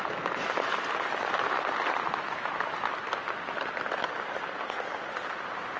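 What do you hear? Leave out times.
Steady rain falling, with many separate drops ticking on nearby surfaces.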